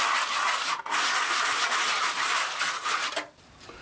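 A hand tool scraping over fresh, wet cement render on a wall during the finishing pass. Two long rubbing strokes with a short break about a second in; the sound stops shortly before the end.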